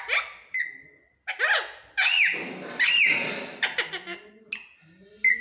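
Pet parakeet in a cage calling: a rapid string of short, sharp squawks and chirps, many rising and falling quickly in pitch, turning into softer chattering in the last couple of seconds.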